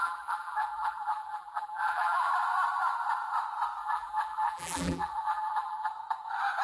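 Recorded sinister laugh played through the small built-in speaker of a LEGO Mindstorms EV3 brick, tinny and pulsing. There is a thump at the start as the motor-driven scarecrow arm swings up, and another thump about four and a half seconds in.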